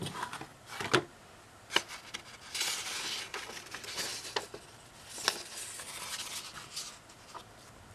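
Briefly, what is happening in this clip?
Hands working at a leathercraft bench: sharp knocks and clicks as tools and a steel ruler are picked up and set down, and rustling of chrome-tanned leather and a paper template being laid out and taped.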